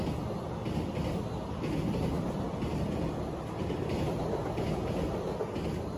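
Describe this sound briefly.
Freight train wagons rolling past, a loud steady rumble with a regular clickety-clack of the wheels over rail joints.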